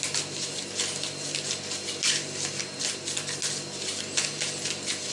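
A deck of trading cards being handled and shuffled by hand: a run of light, irregular clicks and flicks, two of them a little louder, over a steady low hum.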